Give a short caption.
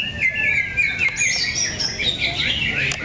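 Several caged green leafbirds (cucak ijo) singing at once in a contest: a dense, unbroken stream of quick sliding chirps and whistles, many overlapping.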